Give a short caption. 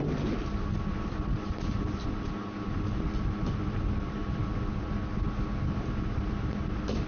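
Cardboard shipping box being handled and its plastic packing strap pulled off, with a few sharp clicks and scrapes over a steady low rumble and hum.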